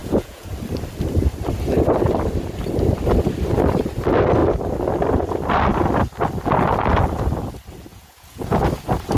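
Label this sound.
wind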